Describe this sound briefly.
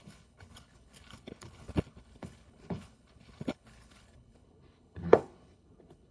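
Kitchen work sounds: a string of sharp knocks and taps, with a knife cutting raw chicken on a plastic cutting board.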